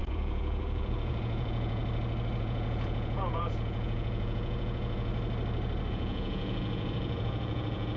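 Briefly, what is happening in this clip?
John Deere 4020 tractor engine running steadily while driving, heard from inside the cab.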